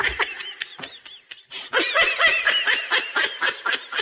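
Laughter starting about halfway through: a rapid run of short, high-pitched 'ha' syllables, about four or five a second, fading gradually.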